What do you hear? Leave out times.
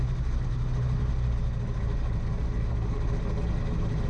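Rotax 582 two-stroke twin engine of a homebuilt float gyroplane running steadily while it taxis on the water.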